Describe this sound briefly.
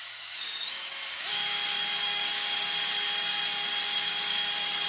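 Electric drill spinning the input of a 3D-printed fluid coupler.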